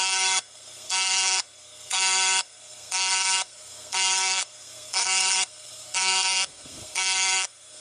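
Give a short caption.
Everlast 210EXT TIG welder's AC arc on aluminium sheet during a fusion weld, set to pulse.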